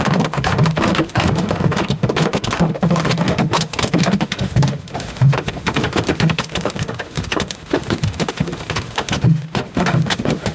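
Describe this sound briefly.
Hail pelting a car's roof and windscreen, heard from inside the car: a dense, irregular clatter of countless small impacts over a steady hiss.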